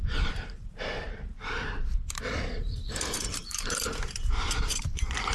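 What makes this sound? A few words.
breathing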